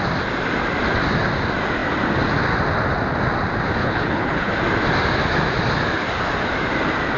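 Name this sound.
model airplane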